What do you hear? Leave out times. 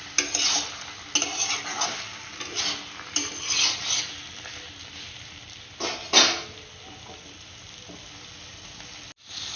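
Thick taro stolon and potato curry sizzling in a kadai.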